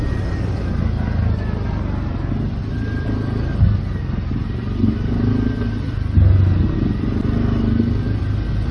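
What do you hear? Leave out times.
CFMoto 450 ATV running on a trail with a steady low rumble.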